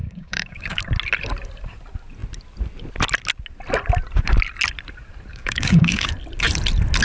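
Pool water splashing and sloshing against a GoPro's waterproof housing as it moves underwater and breaks the surface, in irregular splashes over a low rumble. It starts suddenly just after the beginning.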